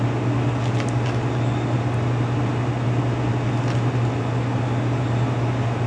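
Steady low machine hum over an even hiss, with a few faint light clicks as small metal parts of a toy train chassis are handled.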